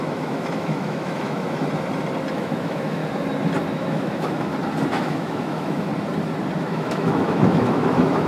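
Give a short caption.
London Underground A Stock train running along the track, heard from its driving cab.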